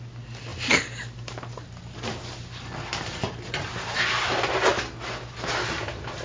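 Thin clear plastic bio basin liner crinkling and rustling as it is handled and pressed into the bottom of a glass reptile enclosure, with a sharp crackle about a second in and the longest stretch of crinkling about two-thirds of the way through.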